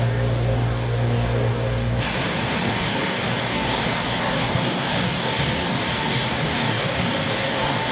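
Concrete pipe plant machinery running: a deep steady hum for about two seconds, then an abrupt change to a steady, even factory din with faint whining tones.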